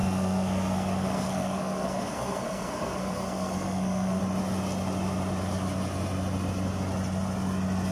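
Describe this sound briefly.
Kubota DC-68G combine harvester's diesel engine running steadily under load as the tracked machine crawls through deep rice-field mud.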